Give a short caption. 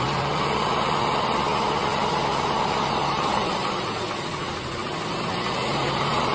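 Tractor diesel engines running steadily under load as one tractor strains on a chain to pull a stuck tractor and loaded trolley out of mud.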